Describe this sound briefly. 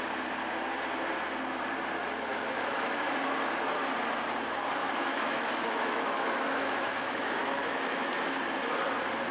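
TransPennine Express Class 185 diesel multiple unit moving slowly along the platform: its diesel engines running steadily, with wheels rumbling and clicking over the rails.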